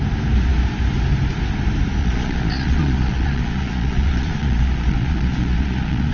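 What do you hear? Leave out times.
Steady city street traffic: a continuous low rumble of car engines and tyres from a busy multi-lane avenue, with no single vehicle standing out.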